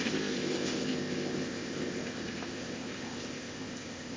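An engine running steadily with a fast, even beat, over background voices.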